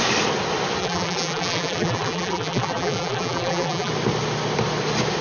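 A steady low hum over faint hiss, with several faint clicks scattered through; the sharpest click comes a little under two seconds in.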